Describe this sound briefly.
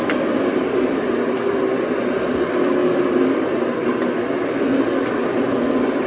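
Counter-rotating brush (CRB) carpet machine running steadily, its motor and brushes agitating carpet during encapsulation cleaning.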